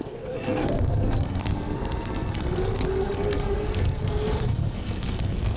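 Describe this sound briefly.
Electric BMX hub-motor whine under a motor controller, its pitch rising and falling with speed, over the rumble and knocks of knobby tyres on a bumpy dirt trail and wind buffeting the microphone.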